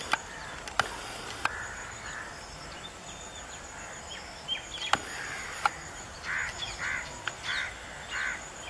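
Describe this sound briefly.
Several birds calling outdoors.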